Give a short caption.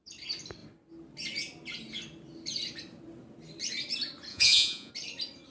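Pet birds calling.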